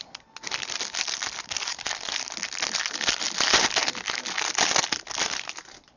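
Foil trading-card pack wrapper being torn open and crinkled by hand, a dense crackling that stops about five and a half seconds in.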